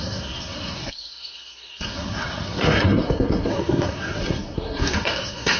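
A car's rear hatch slammed shut: one loud thunk about two and a half seconds in, followed by a few lighter sharp knocks.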